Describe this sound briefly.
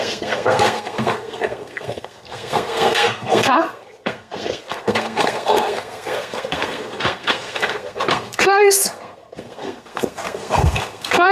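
A dog rummaging in a metal mailbox for the mail: irregular taps, knocks and light clatters as its mouth and the mail bump against the box, with a few brief voice-like calls.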